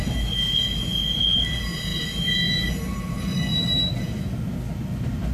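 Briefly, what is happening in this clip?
Narrow-gauge electric railcar running, heard from inside the car: a steady low rumble from the wheels and running gear.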